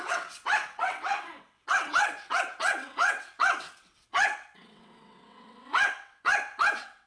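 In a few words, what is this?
dog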